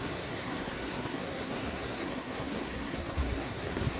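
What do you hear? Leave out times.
A tall waterfall pouring down a rock face into its pool: a steady, even rush of falling water that does not change.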